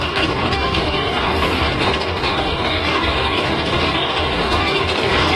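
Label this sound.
machine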